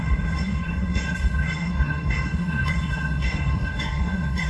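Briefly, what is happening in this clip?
Diesel freight locomotives pulling hopper cars.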